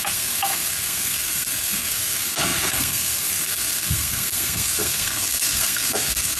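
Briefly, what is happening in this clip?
Chopped onion and green chilies sizzling in oil in a non-stick frying pan while a wooden spoon stirs them, its knocks and scrapes against the pan coming as scattered clicks and taps over a steady frying hiss.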